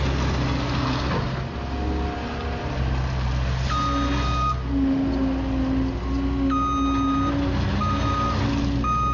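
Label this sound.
track loader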